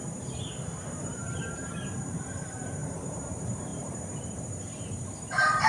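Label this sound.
rooster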